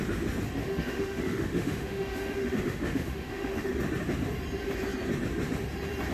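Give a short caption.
Freight train of oil tank cars rolling past close by. The steel wheels click over the rail joints in a steady, evenly repeating clickety-clack over a continuous low rumble.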